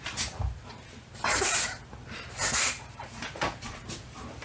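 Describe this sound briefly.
German Shepherd picking up and mouthing a hard plastic ball, making a few short, scattered noises.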